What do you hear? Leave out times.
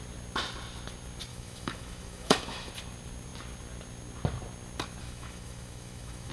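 Tennis balls being struck on an indoor court.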